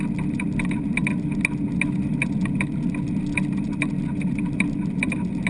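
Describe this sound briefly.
Dry-land dog rig rolling over hard beach sand as a four-husky team pulls it, a steady low rumble with a fast, constant rattle.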